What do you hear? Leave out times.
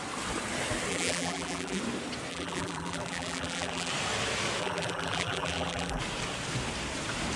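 Sea surf washing and breaking against rocks, a steady rushing that swells and eases, with wind blowing on the microphone.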